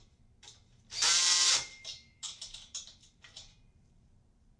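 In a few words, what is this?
cordless drill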